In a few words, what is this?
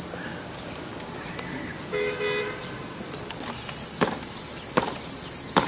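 footsteps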